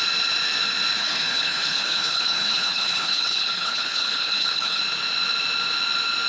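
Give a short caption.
B-2 Spirit's four General Electric F118 turbofan jet engines running as the bomber moves out to taxi: a steady hissing roar.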